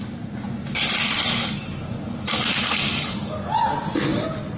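Three short bursts of rapid clicking, like a typewriter, about a second and a half apart, with a single sharp knock near the end.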